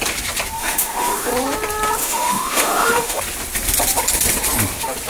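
Laying hens giving a string of short, quiet calls, with one sharp click about two-thirds of the way through.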